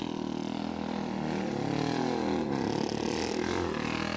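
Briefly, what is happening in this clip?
Superbike racing motorcycle engine revving hard as the bike passes by several times, its pitch rising and falling with the throttle and each pass.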